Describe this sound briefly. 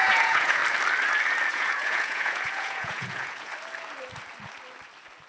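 Audience applauding.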